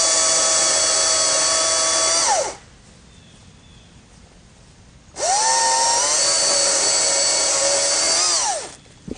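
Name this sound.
chainsaw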